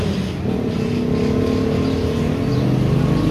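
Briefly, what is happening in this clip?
A motor engine running.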